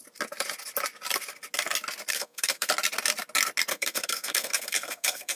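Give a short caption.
Scissors cutting around the rim of a paperboard food bucket.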